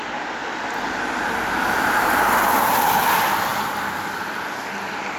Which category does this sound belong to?
Soundscapes > Urban